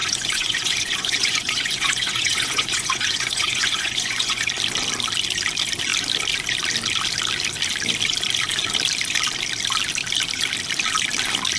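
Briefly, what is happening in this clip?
Water trickling and dripping steadily from the tiers of a small three-tier garden fountain into its basin.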